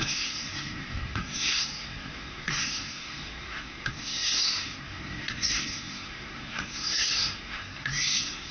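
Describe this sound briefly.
Kitchen knife blade drawn in light passes across a wet 2000-grit Chinese natural whetstone covered in slurry.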